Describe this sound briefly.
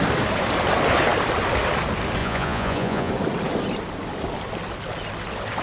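Ocean surf breaking and washing in over the shallows: a steady rush of water noise whose level and character change abruptly a couple of times.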